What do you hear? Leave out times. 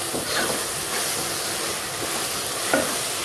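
Onion, tomato and ground-spice masala sizzling steadily in coconut oil in a non-stick pot as a wooden spoon stirs it, with a few light scrapes of the spoon against the pan.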